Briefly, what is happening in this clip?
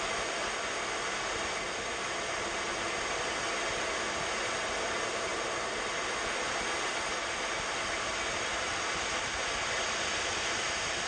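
Steady roar of engine and airflow noise inside an F-15 fighter's cockpit in flight, an even rushing sound with a faint hum and no change in pitch or level.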